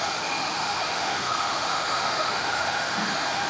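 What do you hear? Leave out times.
A steady, even hiss like a small fan or blower running, unchanging throughout.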